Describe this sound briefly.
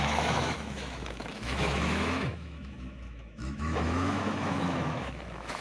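Lada VAZ-2104's engine revving up and down several times as its rear wheels, driven through a Quaife worm-gear limited-slip differential, spin in snow. Each rev brings a loud rush of tyre and thrown-snow noise.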